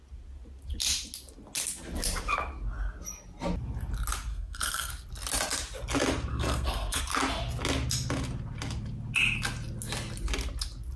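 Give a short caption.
Braised crab shells cracking and snapping as they are pulled apart by hand, mixed with close-up chewing and crunching.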